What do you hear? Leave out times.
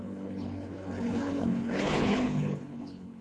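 Small birds chirping repeatedly.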